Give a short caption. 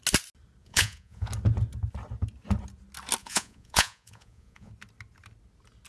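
Nikon F focal-plane shutter and mirror being fired again and again, with the film-advance lever wound between releases.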